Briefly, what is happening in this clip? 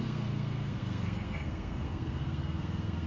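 Side-by-side UTV engine running and revving up and down as it drives a muddy, rutted trail, with a faint steady high whine through much of it.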